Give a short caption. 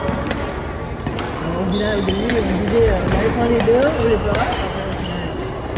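Badminton play in a gym: sharp clicks of rackets striking the shuttlecock and squeaks of court shoes on the wooden floor, with voices from nearby courts.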